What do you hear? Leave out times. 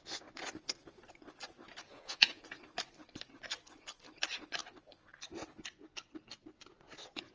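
Close-miked eating sounds: chewing and crunching with many small wet clicks, and a few louder bursts as noodles are slurped.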